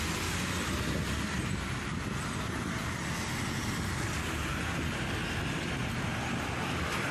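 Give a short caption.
Steady low rumble of a moving road vehicle, engine and tyre noise heard from on board as it drives along a street.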